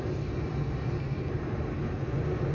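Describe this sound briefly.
Steady road and engine rumble inside a moving car's cabin, a low, even drone at cruising speed.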